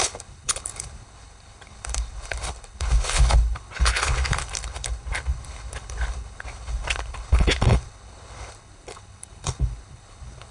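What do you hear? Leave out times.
Paper washi tape and masking tape being peeled from the roll and torn, with the paper crinkling and being pressed and smoothed down by hand. The sound comes as a series of short rasping peels and tears with quiet gaps between them.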